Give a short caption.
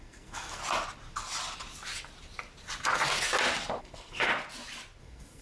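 Paper pages of a stapled exam booklet rustling as they are flipped over and smoothed down.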